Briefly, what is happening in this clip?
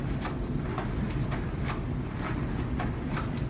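Samsung DW80R9950US dishwasher running mid-cycle.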